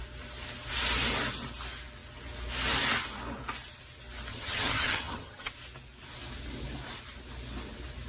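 A soapy sponge squeezed in a bucket of pine-cleaner water, three times about two seconds apart, each squeeze a wet hissing squelch of suds. Between and after the squeezes the suds give a faint fizzing crackle.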